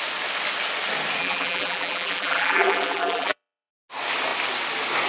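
A steady rushing noise, like wind on the microphone or running water, with faint voice-like sounds a little past halfway; the sound cuts out completely for about half a second at an edit, then the rushing resumes.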